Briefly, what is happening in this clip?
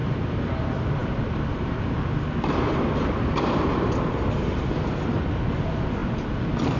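Tennis ball hits and bounces on an indoor hard court, several sharp pops coming at irregular intervals, each echoing through the large hall over a steady low hum.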